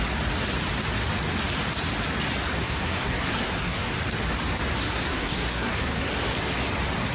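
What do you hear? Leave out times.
Steady rain falling, with scattered single drops tapping.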